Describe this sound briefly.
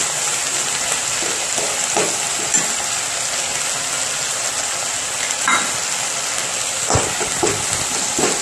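Chopped vegetables and spices sizzling in oil in a wok, with a metal spoon stirring them and clicking and scraping against the pan.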